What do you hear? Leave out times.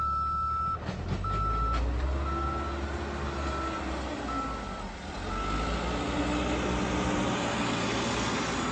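Caterpillar 434E backhoe loader's diesel engine working under load as it pushes soil with its front bucket, revving up and down.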